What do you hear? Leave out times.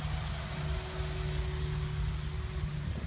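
Deep, steady bass drone from a car audio system's subwoofers, one low note held for long stretches over a rumbling lower bass.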